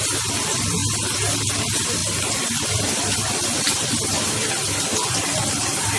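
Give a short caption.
Chopped spinach and onions sizzling steadily in oil in a pan.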